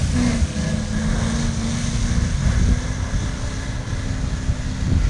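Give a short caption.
Land Rover Discovery engine running hard as the 4x4 spins circles in deep snow.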